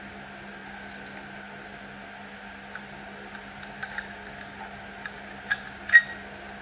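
Small metal clicks and taps from fingers handling the parts of an overlock sewing machine while its feed dogs are being removed. The clicks are scattered and irregular, the loudest a sharp click about six seconds in, over a steady low hum.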